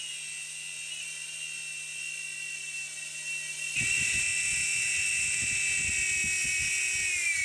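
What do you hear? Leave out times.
Toy UDIRC infrared RC helicopter's small electric motors and coaxial rotors.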